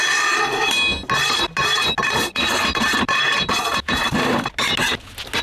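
Steel bars and square tubing clattering and scraping as they are dropped and slid onto a steel-topped workbench, the metal ringing after each hit. The clatter breaks off abruptly several times.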